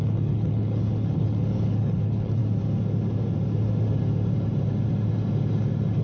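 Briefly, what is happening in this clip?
Cabin noise of a Boeing 777-300ER heard from a seat by the wing: its GE90-115B turbofan engines and the airflow make a loud, steady rumble with a hiss above it.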